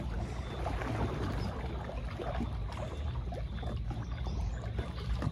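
Kayak paddle dipping into calm lake water, with soft trickling and lapping, over a steady low rumble.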